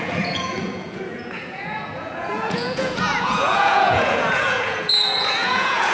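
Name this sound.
basketball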